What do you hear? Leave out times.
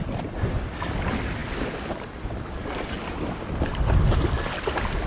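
Wind buffeting the microphone over choppy sea washing against a jetski's hull.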